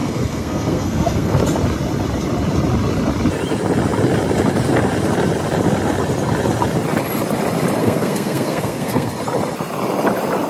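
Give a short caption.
Siddeshwar Express passenger train running, a steady rumble of the moving train.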